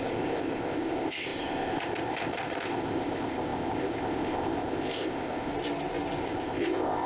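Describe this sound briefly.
Electric scooter hub motor spinning its wheel in the air: a steady motor whine with a rubbing scrape and a few clicks.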